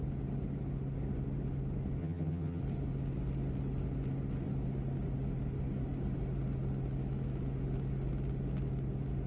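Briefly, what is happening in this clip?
Car driving on the highway: a steady low drone of engine and road noise that holds an even level.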